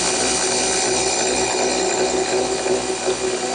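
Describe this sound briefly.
Coffee machine running as it dispenses coffee into a mug: a steady mechanical hum.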